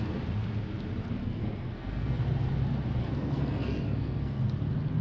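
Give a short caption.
Outdoor street ambience: a continuous low, uneven rumble.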